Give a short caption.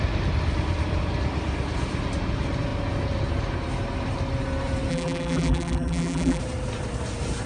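Scania K280UB6 bus's 9.3-litre five-cylinder diesel engine with its ZF Ecomat six-speed automatic gearbox, heard from inside the passenger cabin while driving. The engine pitch rises and drops back several times as the bus accelerates and shifts gear, over a steady low rumble of engine and road.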